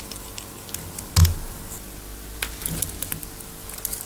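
Scattered light clicks and handling noise from a metal watch crystal press tool and a watch being handled, with one sharp knock about one and a half seconds in.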